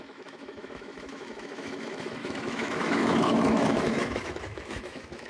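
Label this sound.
ducted fan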